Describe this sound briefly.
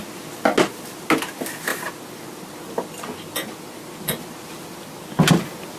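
A cardboard box being handled and opened by hand.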